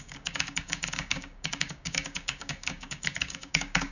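Computer keyboard typing: a fast, uneven run of keystrokes, with one louder keystroke near the end.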